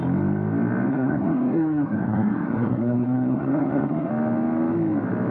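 Motorcycle engine heard from the rider's seat, accelerating through the gears: the pitch climbs, drops at a gear change a little over one and a half seconds in, holds and rises again, and drops at another shift near the end.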